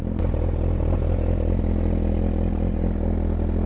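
2017 Suzuki GSX-R1000's inline-four engine idling steadily, with a single sharp click about half a second in.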